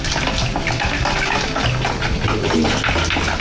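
A metal spoon stirring hot salt water in a mixing bowl, with quick, irregular scrapes and clinks against the bowl. The salt is being dissolved to make a brine.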